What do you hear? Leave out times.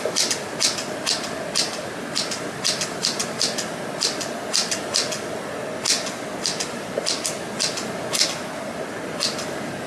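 Scissors snipping through the human-hair bangs of a wig to cut a fringe.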